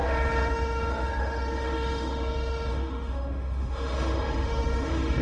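Train horn sounding two long blasts: the first, a chord of steady tones, about three and a half seconds long, then a brief gap and a second blast held past the end, over the steady low rumble of the moving train.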